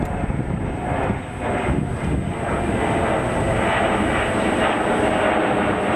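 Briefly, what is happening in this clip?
Twin-engine regional jet with tail-mounted turbofans passing low overhead, a steady loud rumble of engine noise.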